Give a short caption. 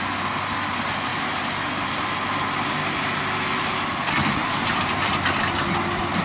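Diesel engine of a four-wheel-drive articulated tractor working under load while trying to pull a loaded grain truck out of mud.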